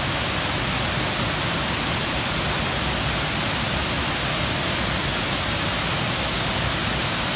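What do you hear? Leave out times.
Waterfall rushing steadily as many streams pour down a cliff into a pool.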